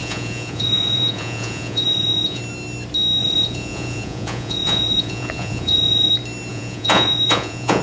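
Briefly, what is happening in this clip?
Piezo speaker of a BASIC Stamp door alarm sounding its alarm tone.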